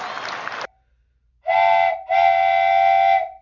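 A steady whistle-like tone sounds twice at the same pitch, first a short note and then a longer one, after a sudden cut to silence.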